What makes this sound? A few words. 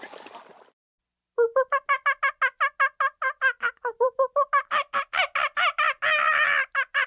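duck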